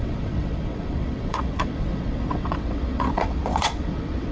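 Pistol being worked into a molded plastic holster with an on-board retention latch: a scattering of small clicks and taps, the sharpest near the end as the latch snaps into place.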